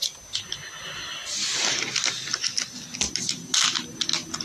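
Plastic wrestling action figures handled and knocked together: scattered light clicks and taps with a soft rustle, and a cluster of sharper clacks in the last second and a half.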